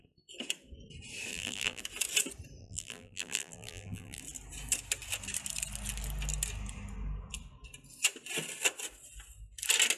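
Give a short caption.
Blue shipping tape being peeled off the plastic body of an Epson EcoTank L3210 printer: repeated crackly tearing strips and small plastic clicks.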